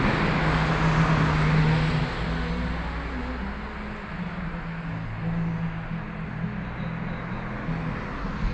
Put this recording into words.
At the roadside, Traffic Sound, Small village